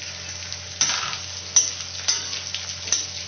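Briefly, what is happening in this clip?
Steel spatula stirring and scraping pointed gourd and potato pieces frying in a steel kadai, about seven scraping strokes over a steady sizzle.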